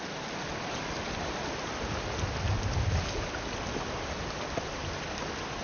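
Steady rush of water, swelling briefly about two and a half seconds in with a low rumble.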